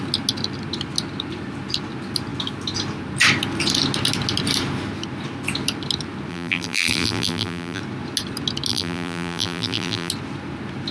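Typing on a computer keyboard: scattered faint key clicks, with two louder keystrokes about three and seven seconds in.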